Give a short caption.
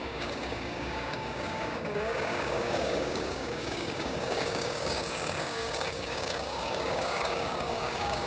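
Vehicles doing burnouts, a pickup truck and a car spinning their tires on pavement with engines running hard: a loud, unbroken din of engine and tire noise.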